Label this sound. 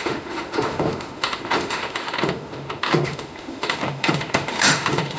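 plastic housing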